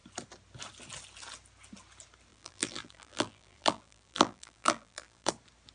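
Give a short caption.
Foam bead slime being squished and worked, giving a string of short, sharp clicking pops.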